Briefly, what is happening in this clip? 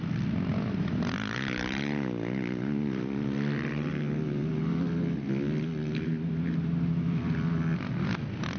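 Several racing quads with their engines revving up and down as they pass, more than one engine heard at once, the pitch rising and falling with throttle and gear changes.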